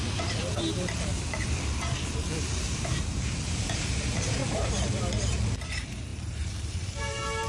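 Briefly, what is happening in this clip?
Food sizzling on a hot tawa griddle as it is stirred.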